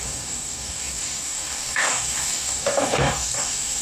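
Wooden spatula stirring and scraping shallots and tomato masala in a clay pot, knocking against the pot a few times, with the sharpest knock about three seconds in. A steady sizzle of frying runs underneath.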